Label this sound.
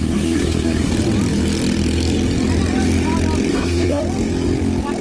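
boat engine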